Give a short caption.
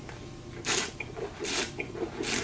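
A wine taster aerating a mouthful of red wine, drawing air through it over the tongue in about seven short, soft hissing slurps.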